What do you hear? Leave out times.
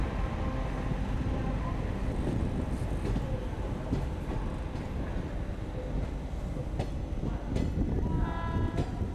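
Freight train of covered wagons and its electric locomotive rolling past at close range, wheels rumbling and clacking on the rails.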